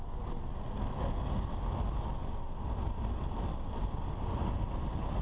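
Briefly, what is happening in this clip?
BMW F10 5 Series saloon at track speed, heard from inside the cabin: a loud, steady rush of engine, tyre and road noise.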